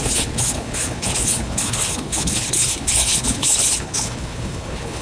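Marker pen writing on a paper flip-chart pad: a quick run of faint, short strokes that stops about three and a half seconds in.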